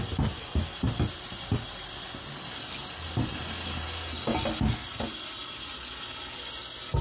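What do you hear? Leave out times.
Tap water running steadily into a stainless steel sink while a steel pot is scrubbed with a sponge and rinsed.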